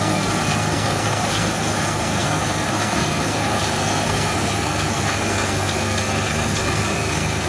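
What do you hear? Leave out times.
Old Gleaner combine running steadily while harvesting oats: engine drone with the threshing machinery's rattle.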